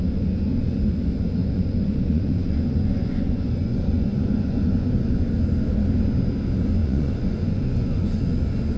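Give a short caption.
Steady low rumble of city street noise, even throughout with no single event standing out.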